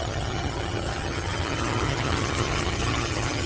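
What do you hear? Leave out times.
Cummins diesel engine of a 2004 Soosan (Junjin) SD1000 drill rig running steadily.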